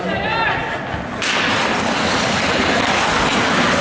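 Ice hockey faceoff: shouting voices, then about a second and a half in a sudden loud scraping hiss of skates and sticks on the ice that carries on as play starts.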